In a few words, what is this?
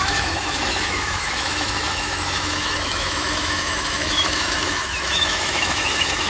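RC bulldozer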